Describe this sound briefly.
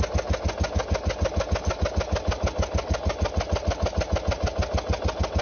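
1981 Yamaha XV750 Virago's air-cooled V-twin idling on one cylinder, the other spark plug pulled, with a steady, even beat. Its carburetor's idle air-fuel mixture screw is being set to cure popping on deceleration.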